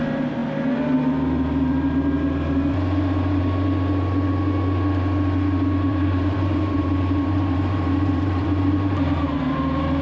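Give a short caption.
Kioti RX7320 tractor's diesel engine pulling a chisel plow through soil.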